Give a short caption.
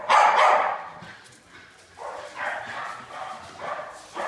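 A dog barking and yipping in play, in repeated bursts of calls.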